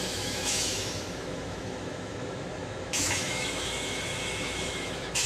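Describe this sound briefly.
Flush cycle of an M7 commuter-train toilet.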